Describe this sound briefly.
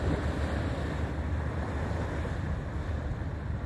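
Steady rush of the bow wave breaking along a moving boat's hull, with wind buffeting the microphone.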